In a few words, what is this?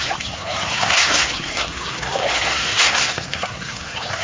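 water splash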